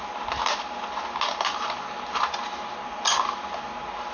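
Cardboard inner packaging of a CPU retail box being pulled open by hand: about five short, sharp scrapes and clicks of card over four seconds, over a steady faint hum.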